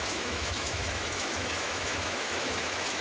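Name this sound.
rain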